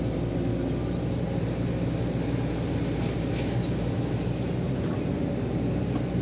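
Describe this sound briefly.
Hydraulic excavator's diesel engine running steadily under load as the machine digs mud out of a ditch and swings it onto the bank.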